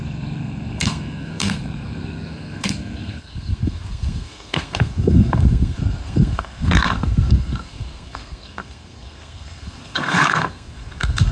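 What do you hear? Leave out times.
Microwave oven transformer humming steadily on mains power with no load, broken by three sharp clicks.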